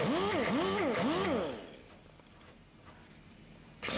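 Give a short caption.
A handheld power tool spins up sharply and runs with a whine, its pitch repeatedly dipping and rising.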